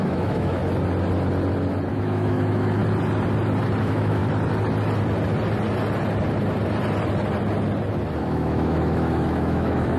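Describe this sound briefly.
Motorcycle engine running while riding along, with wind rushing over the microphone.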